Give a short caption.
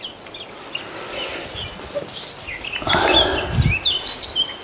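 Small birds singing in the background, a scatter of short chirps and whistles.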